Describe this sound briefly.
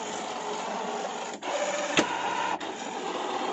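SUPRA VCS-4093 robot vacuum running.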